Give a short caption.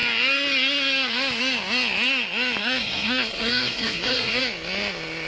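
Nitro glow engine of a Traxxas T-Maxx RC monster truck running hard, its pitch rising and falling over and over with the throttle as the truck is driven up a rough hill.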